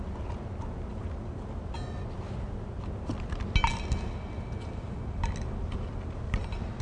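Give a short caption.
Altar vessels being handled and set down: about six light clinks and taps, some with a short ring.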